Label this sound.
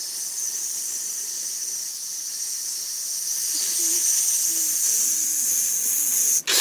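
creeper hiss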